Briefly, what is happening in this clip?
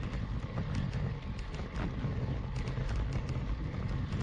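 Uneven low wind rumble on an action camera's microphone while riding a road bike uphill, with scattered sharp clicks throughout.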